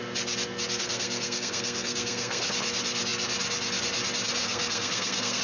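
Aerosol spray-paint can spraying yellow paint: a faint hiss that pulses evenly about eight times a second.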